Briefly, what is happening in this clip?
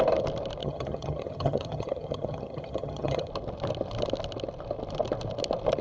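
Bicycle rolling over a dirt and gravel trail, its tyres crunching and the bike rattling with a steady patter of small clicks. Three louder jolts come over bumps.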